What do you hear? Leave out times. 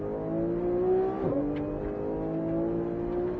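Porsche 991 GT3's flat-six engine at full throttle, heard from inside the cabin, its pitch climbing steadily through each gear.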